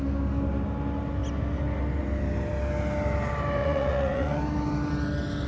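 Steady engine drone with low rumble, its pitch bending down and back up about three and a half to four and a half seconds in as something passes.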